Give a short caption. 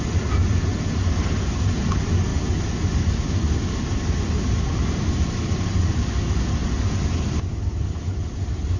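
Jacuzzi jets running: a steady churning of bubbling water over a low pump rumble.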